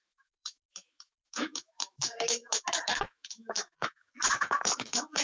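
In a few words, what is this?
clicking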